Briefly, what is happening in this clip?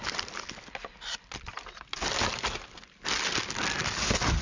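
Rubbish being rummaged and shifted about in a dumpster: bags and packaging crinkling and items knocking and clattering against each other in a series of bursts.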